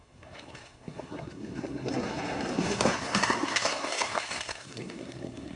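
A dog bounding through shallow lake water toward the shore, splashing; the splashing grows louder to a peak midway and dies away near the end as it reaches the bank.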